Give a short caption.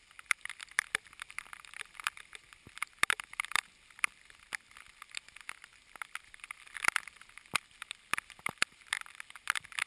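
Heavy rain.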